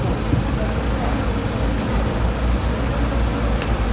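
Steady low rumble of road traffic passing on a city street.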